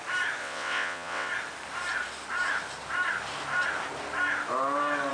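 Animal calling: a run of about ten short calls, roughly two a second, then one longer, lower call that dips slightly in pitch near the end.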